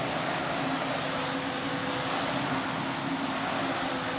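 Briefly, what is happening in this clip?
A motor running steadily, a constant hum with a few held tones and no breaks.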